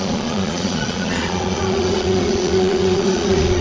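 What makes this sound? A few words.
machine hum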